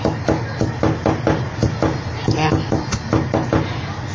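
Cleaver mincing ginger on a wooden cutting board: quick, even knocks about four to five a second, pausing briefly a little past halfway and again near the end.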